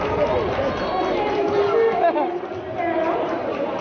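Crowd chatter: many voices talking at once, steady and loud, with no single voice standing out.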